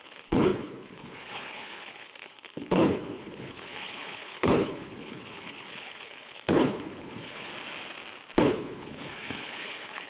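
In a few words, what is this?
firework cake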